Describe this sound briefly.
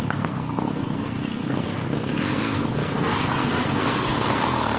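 Dirt bike engine revving up and down as it rides through thick mud, the pitch rising and falling with the throttle.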